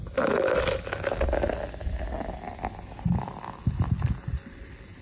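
Canned cola poured into a paper cup. It splashes in with a loud gush about half a second in, then fizzes and crackles as the foam rises, with a few soft low knocks near the middle.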